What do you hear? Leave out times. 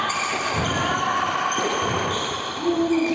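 Badminton rally sounds echoing in a sports hall: players' footfalls and thuds on the court and racket hits. Held, whistle-like tones at several shifting pitches sound through it.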